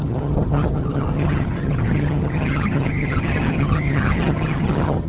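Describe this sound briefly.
Loud wind buffeting a helmet-mounted microphone on a fast downhill bicycle run, mixed with the hiss of Kenda K-Rad tyres rolling on wet asphalt.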